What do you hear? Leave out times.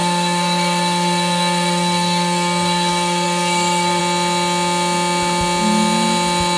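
Hot air rework gun blowing steadily as it reflows solder on a USB-C connector, a constant motor hum and whine with several fixed tones.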